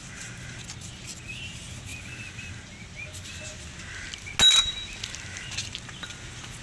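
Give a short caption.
Metal A/C compressor clutch parts clinking as they are handled.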